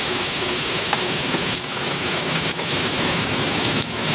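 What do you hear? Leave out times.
Vegetables sizzling in a perforated metal grill wok over a barbecue fire as they are stirred with metal tongs, a steady frying hiss. A few sharp clicks of the tongs against the pan.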